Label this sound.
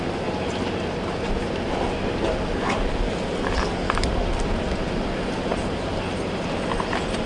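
wind noise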